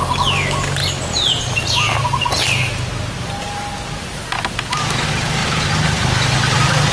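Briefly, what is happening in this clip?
Birds calling.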